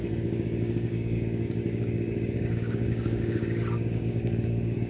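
An engine running steadily at an even pitch, with a low hum.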